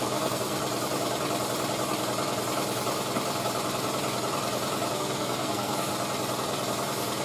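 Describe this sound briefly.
Steady hum of a motor-driven shop machine running at an even, unchanging level.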